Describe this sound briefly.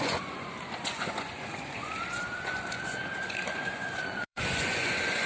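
Outdoor background noise.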